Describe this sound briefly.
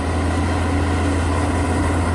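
Shantui DH17 bulldozer's diesel engine running steadily as the dozer pushes soil, its pitch and loudness shifting slightly with the load.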